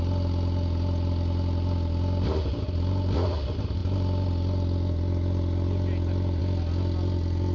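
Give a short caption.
BMW S1000RR inline-four engine idling steadily.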